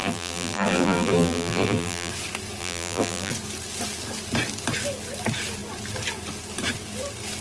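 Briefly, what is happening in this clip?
Fried rice with diced sausage sizzling in a nonstick frying pan while it is stirred and tossed with a utensil, which scrapes and clicks against the pan, with louder clatters now and then.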